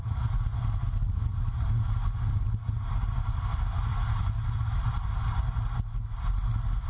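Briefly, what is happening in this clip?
Steady wind rumble on a handlebar-mounted camera's microphone as a road bike rolls along, with tyre noise on asphalt and a few brief knocks from bumps in the road.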